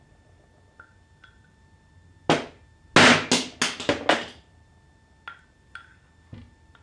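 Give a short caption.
Hammer striking a Porsche 911 steering rack housing: sharp metal blows in bursts of a few.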